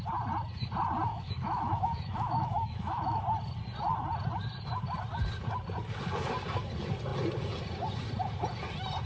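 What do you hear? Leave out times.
Spotted hyenas attacking a zebra at night.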